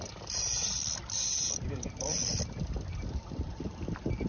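Fishing reel ratcheting in two runs about a half to two and a half seconds in and once more briefly near the end, over the low hum of an outboard motor trolling the boat.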